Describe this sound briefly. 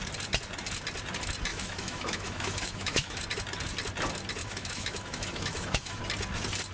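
Massey-Harris 3 HP Type 2 single-cylinder throttle-governed gasoline engine running steadily, firing every cycle, with a low hum and a constant clatter of clicks from its valve gear.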